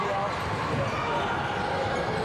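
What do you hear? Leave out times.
Basketball game sounds in a large gym: a ball bouncing on the hardwood court during play, under a steady mix of distant players' and onlookers' voices.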